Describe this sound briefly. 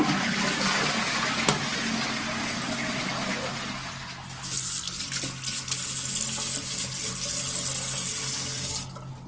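Toilet flushing: a couple of small clicks.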